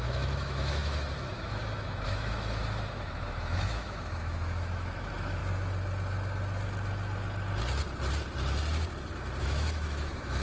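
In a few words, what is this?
diesel engine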